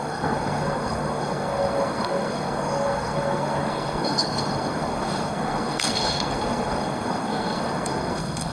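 A single sharp snap about six seconds in, over a steady outdoor background with faint, evenly repeated high chirps in the first few seconds.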